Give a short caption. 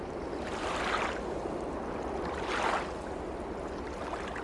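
Small sea waves lapping and splashing against a rocky shore: a steady wash.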